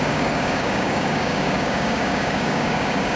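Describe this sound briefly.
Steady, loud drone of diesel machinery running in a ship's engine room, with an even low throbbing.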